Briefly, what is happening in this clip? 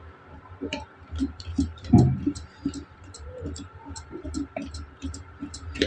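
Wire whisk beating cake batter in a steel bowl.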